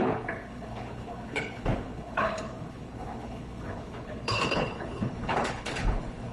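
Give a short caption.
Dishes and utensils clattering: metal serving tongs clinking against a ceramic bowl as food is served, with other kitchen clatter. The clinks come irregularly.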